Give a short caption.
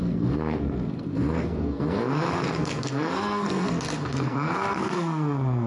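Fiat 500 Abarth's 1.4 turbocharged four-cylinder revved repeatedly at standstill through a titanium aftermarket exhaust, the pitch rising and falling with each rev.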